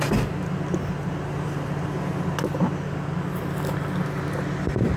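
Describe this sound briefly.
Hands handling cardboard boxes and packaging close to the microphone: a few separate sharp knocks and taps.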